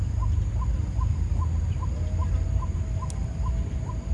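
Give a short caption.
Outdoor rural ambience: a steady low rumble.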